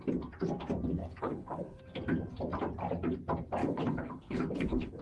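Small waves slapping against the hull of a small aluminium jon boat in quick, irregular knocks and splashes, over the steady low hum of an electric trolling motor running slowly.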